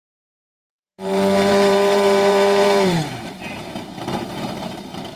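Engine of a giant-scale Extra 330SC model aerobatic plane on the ground, held at high revs with a steady tone, then throttled back with a quick fall in pitch about two and a half seconds in to a rougher, uneven idle. It starts suddenly out of silence about a second in.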